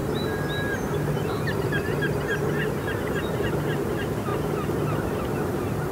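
Birds chirping faintly: many quick short chirps and a few thin whistles, over a low steady hum.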